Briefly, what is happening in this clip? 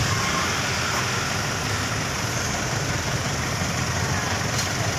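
Diesel engine of a dump truck running steadily at an even, low pitch.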